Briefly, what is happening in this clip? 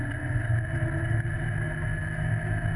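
Off-road buggy's engine running steadily under way, a continuous drone.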